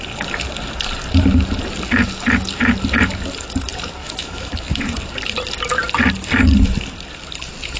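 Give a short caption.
A scuba diver's breathing heard underwater.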